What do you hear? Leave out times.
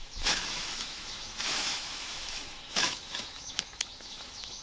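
Tall grass and weeds being slashed with a hand-held blade.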